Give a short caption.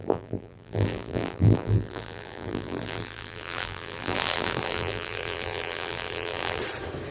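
Inflatable chair being deflated: its plastic skin is squeezed and folded by hand, rubbing and crinkling irregularly.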